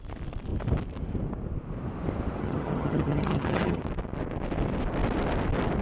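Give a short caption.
Wind buffeting the microphone of a camera held out of a moving car's window, with the car's road noise beneath, gusting unevenly.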